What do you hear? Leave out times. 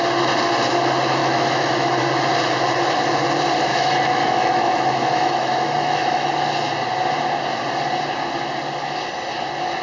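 Metra commuter train passing close at speed, headed by two diesel locomotives: engine noise mixed with the rumble and hiss of wheels on rail and several steady tones.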